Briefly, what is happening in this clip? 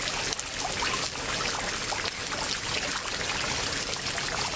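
Floodwater flowing steadily: an even, unbroken water noise that holds the same level throughout.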